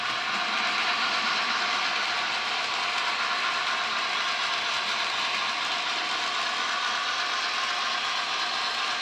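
HO scale Bachmann Spectrum 2-6-0 model steam locomotive running with its freight train: a steady whir of the small motor and gears, with the wheels rolling on the track.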